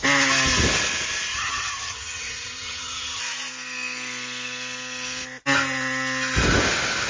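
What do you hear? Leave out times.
A power tool running in four loud bursts with a steady whine, each ending abruptly.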